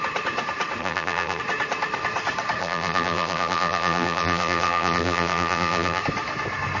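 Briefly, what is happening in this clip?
Belt-driven donkey pump (electric motor driving a piston water pump) running with a fast, loud, rattling knock over a steady whine. It is the loud noise of the pump on old, dirty oil with a badly scored piston and worn crank set.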